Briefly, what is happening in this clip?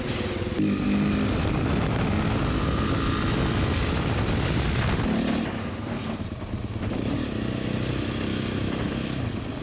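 Honda CRF450 dirt bike's single-cylinder four-stroke engine revving up and dropping back again and again while riding.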